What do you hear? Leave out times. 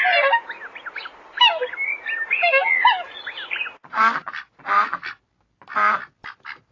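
Animal calls.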